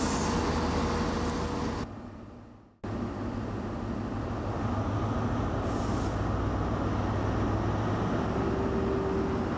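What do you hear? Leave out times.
Diesel passenger trains running at a station platform: a steady engine drone with several brief high-pitched squeals.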